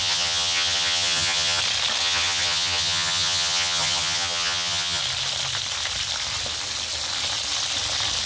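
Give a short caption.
Whole frogs frying in hot oil in a steel wok: a steady sizzle with fine crackling from the spitting oil, and a metal ladle stirring and turning them in the pan.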